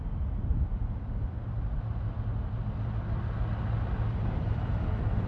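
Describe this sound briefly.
Heavy truck's engine running and growing steadily louder as it approaches.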